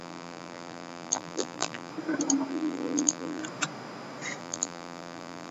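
About a dozen scattered, faint clicks of a computer mouse and keyboard, irregular and a fraction of a second apart, with a short low hum from a voice partway through.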